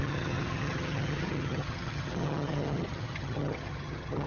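Honda motor scooter engine running while riding, with wind buffeting the microphone. The engine gets quieter about two seconds in.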